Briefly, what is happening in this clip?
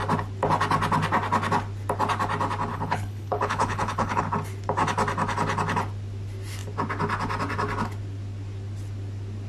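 A coin scraping the scratch-off coating off a paper scratchcard, in about ten short bursts of quick back-and-forth scratching with brief pauses between them.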